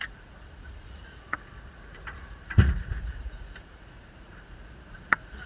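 Chairlift ride into the top station: a few scattered sharp clicks and one heavier, deeper thump about two and a half seconds in.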